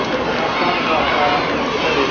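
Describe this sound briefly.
Steady babble of a crowd of children and adults talking over one another, with no single voice standing out.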